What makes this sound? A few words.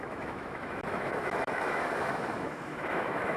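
skis on snow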